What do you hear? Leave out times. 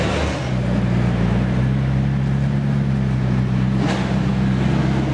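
Koenigsegg One:1's twin-turbo V8 idling steadily.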